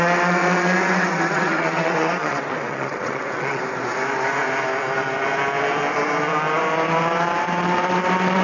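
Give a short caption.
Two-stroke racing kart engine heard from onboard, held at high revs.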